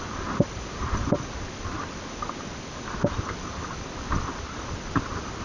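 A mountain bike knocking and rattling as it rolls over roots and bumps on a dirt trail: three sharp knocks, then a few fainter clicks.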